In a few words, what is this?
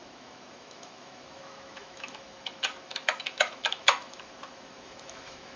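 computer keyboard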